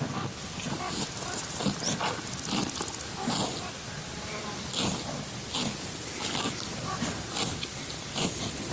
Corte, France - Lavu di Ninu
Sounds of a cow grazing near the Lake Nino, one of Corsica's most stunning mountain lake, accompanied by the bells of a herd of goats, cawing crows and flying-by insects.
Recorded on a Sound Devices MixPre-6 with a pair of Uši Pro / AB stereo setup.